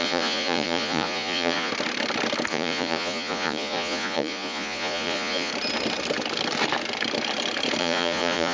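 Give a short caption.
Steady rolling and rattling noise of a mountain e-bike riding over a rough trail: tyre noise and frame rattle, with wind on the microphone.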